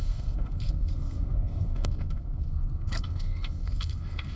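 Steady low rumble of road and engine noise inside the cabin of a 2019 GMC Acadia Denali being driven, with one sharp click about two seconds in and a few lighter ticks later.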